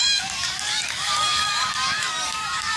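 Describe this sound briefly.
High-pitched, wordless shouts and calls from young girls playing soccer.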